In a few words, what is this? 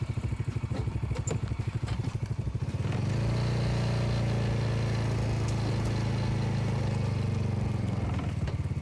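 UTV engine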